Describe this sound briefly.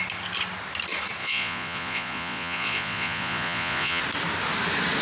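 Sharp metallic clinks and taps as a heated ball bearing is slid onto a chilled scooter crankshaft and the steel crank is handled against a wooden block.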